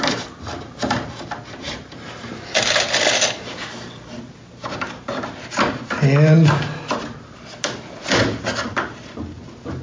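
Scattered small clicks and taps of hands working a steam-bent wooden rib and clamps against a boat frame's wooden stringers, with a short scrape about two and a half seconds in.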